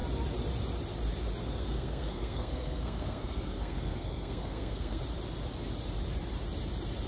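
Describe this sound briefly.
Steady high buzzing of a cicada chorus, unbroken throughout, over a low rumble.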